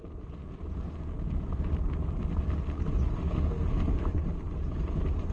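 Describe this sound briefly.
Wind buffeting the microphone of a mountain bike rider's action camera, mixed with tyre noise as the bike climbs a loose gravel track.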